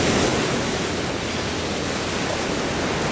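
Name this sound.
ocean surf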